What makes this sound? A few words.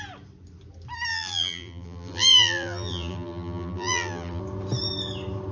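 kitten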